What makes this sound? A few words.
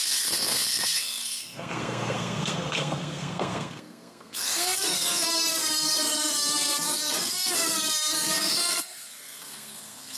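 power saw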